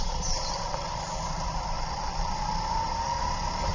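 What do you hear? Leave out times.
Go-kart running on an indoor track, heard from the driver's seat.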